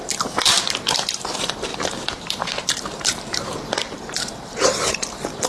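A small plastic snack pouch crinkling and tearing as it is opened by hand and a small roasted egg is squeezed out, a run of small crackles and clicks.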